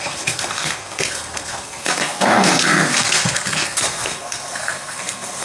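Kooikerhondje puppies in a newspaper-lined pen. One puppy gives a loud short yelp about two and a half seconds in, over light scratching and rustling of paws on the paper.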